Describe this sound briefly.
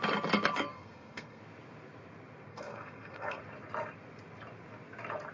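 Stones being handled and dropped on a stone cellar floor: scattered single knocks and clinks.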